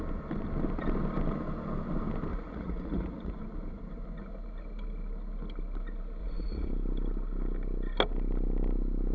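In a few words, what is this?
scooter engine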